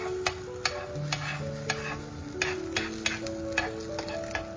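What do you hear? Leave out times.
Egg mixture sizzling in a flat non-stick pan while a spoon scrapes and taps against the pan.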